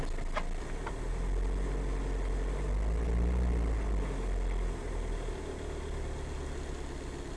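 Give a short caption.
Car engine running at low speed, heard from inside the cabin through a dashcam, its steady low hum shifting in pitch a few times as the car creeps along. A few short sharp clicks break in.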